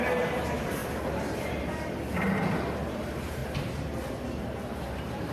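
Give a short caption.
Indistinct voices of spectators in a hall.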